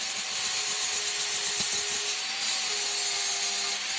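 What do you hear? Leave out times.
Angle grinder with a thin disc cutting into a threaded steel bolt held in a vise: a steady motor whine over the hiss of disc on metal.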